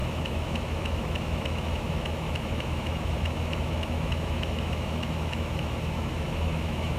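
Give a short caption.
An electric fan running.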